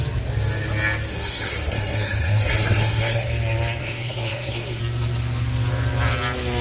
Silverstone Circuit, Towcester, UK - british motorcycle grand prix 2013 ...
motogp fp1 2013 ...